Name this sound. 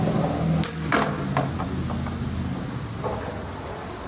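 skateboard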